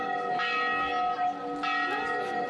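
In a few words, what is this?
church bell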